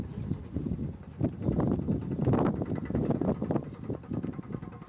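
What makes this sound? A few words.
wind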